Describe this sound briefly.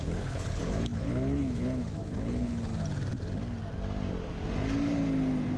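Motorcycle engines running.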